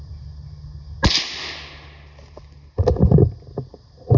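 A single gunshot about a second in, its report echoing and dying away over about a second. It is followed by two loud rumbling knocks of the camera being moved and handled.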